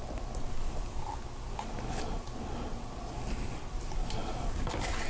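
A steady low hum with a few faint clicks, then a short rustling scrape near the end as hands take hold of the square painted canvas panel on the cardboard-covered table.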